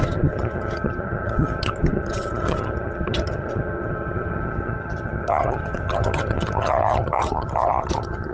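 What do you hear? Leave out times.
Mouth noises of chewing raw alugbati (Malabar spinach) leaves, sharp crunchy clicks.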